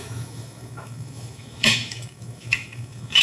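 Small handling sounds of a sample cuvette being readied and set into a turbidity meter: a sharp click about one and a half seconds in, a faint tick, then a brief scrape near the end.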